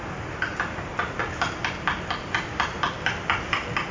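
A rapid, even series of light clicks, about four a second, starting just after half a second in.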